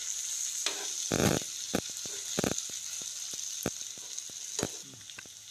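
Chicken pieces in spice masala sizzling in a nonstick frying pan while being stirred with a wooden spatula, with irregular scrapes and knocks of the spatula against the pan. One longer scrape comes a little under one and a half seconds in, and the sizzle thins out near the end.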